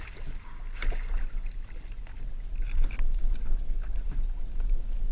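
A cobia, still green, splashing and thrashing against the side of a kayak as it is gaffed and hauled aboard. There are sharp knocks about one second and three seconds in, the second the loudest, over a steady rumble of wind on the microphone.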